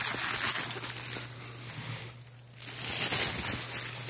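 Clear plastic wrapping crinkling and rustling against a cloth bag as a belt is worked out of it by hand, in spurts with a brief lull a little past halfway.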